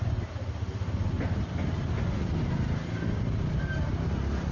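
Motorcycle engine running steadily at low speed, a constant low drone heard from on the bike as it rides along a street.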